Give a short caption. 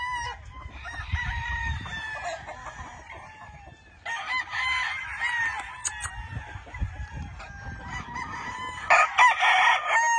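Gamefowl roosters crowing one after another, some crows overlapping, with hens or roosters clucking between them and a low rumble underneath.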